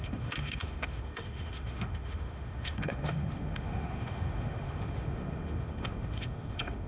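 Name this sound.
hose clamp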